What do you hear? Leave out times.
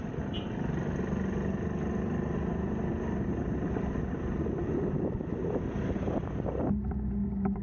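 TVS XL100 moped's engine running steadily.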